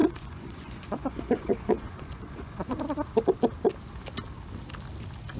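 Chickens clucking in short clusters of low calls while feeding, with a brief warbling murmur just past the middle, amid faint scattered ticks of beaks pecking seeds.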